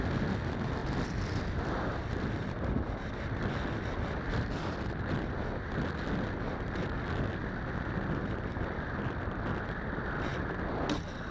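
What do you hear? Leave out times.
Electric motor and propeller of a Super Cub S RC plane running at a steady pitch, heard from a camera on the airframe over rushing air.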